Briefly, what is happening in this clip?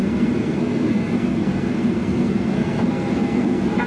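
Steady low cabin noise of a Boeing 737-800 taxiing after landing, its CFM56 jet engines running near idle.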